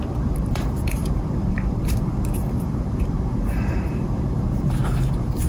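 Hobby side cutters snipping moulding burrs off a Mini 4WD's rubber tyre: a few faint clicks, the sharpest about half a second in.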